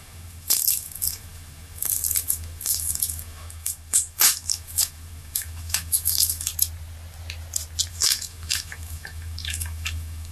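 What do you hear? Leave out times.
A flexible silicone dice mold is being peeled and flexed off cured green resin dice.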